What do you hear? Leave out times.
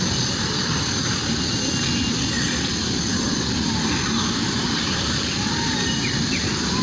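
Steady outdoor background noise with a thin, constant high tone, a few faint chirps, and several brief low thumps.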